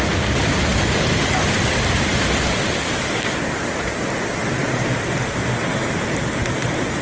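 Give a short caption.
Heavy rain of a derecho thunderstorm falling steadily, a dense even hiss.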